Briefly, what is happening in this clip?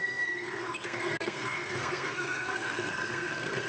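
Volk's Electric Railway carriage running on its track, its steel wheels squealing in long, wavering high-pitched tones over a steady rattle of running noise.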